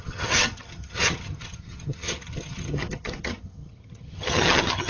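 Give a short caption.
Recoil pull-starter of a 1965 Rover Ranger ride-on mower's 8 HP engine being yanked several times. Each pull gives a loud rasping burst over the rough turning of the engine, and it cranks without firing.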